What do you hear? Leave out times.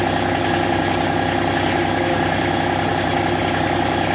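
Massey Ferguson GC1723E tractor's three-cylinder diesel engine idling steadily.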